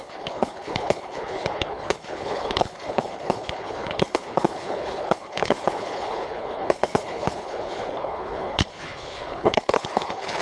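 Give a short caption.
Aerial fireworks bursting in a rapid, irregular string of sharp bangs.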